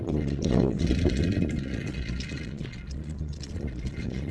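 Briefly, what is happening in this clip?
Wind buffeting the microphone of a phone in a bicycle handlebar mount during a ride, with rattles and knocks from the mount and bike jolting over bumps.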